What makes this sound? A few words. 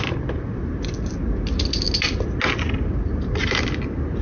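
plastic toys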